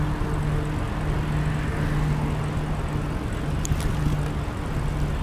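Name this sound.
engine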